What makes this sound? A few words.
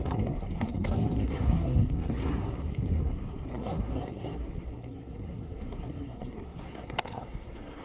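mountain bike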